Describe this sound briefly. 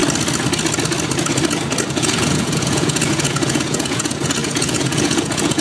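Propeller aircraft engine idling steadily.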